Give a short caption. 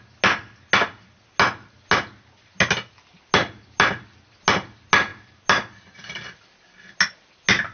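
Hammer blows on thin steel rods laid across a wooden plank: sharp strikes in quick runs of two to four with short pauses between runs, each with a faint metallic ring.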